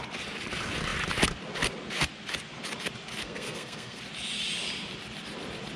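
A cloth rubbing and wiping over a plastic camera housing, with small clicks and rustles from the parts being handled, several sharp ones in the first few seconds. A softer wiping sound follows near the end.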